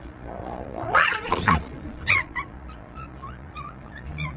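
A dog whining and yipping during a tussle with another dog over a stick: one loud wavering cry about a second in, a sharp yip soon after, then a run of short high whimpers.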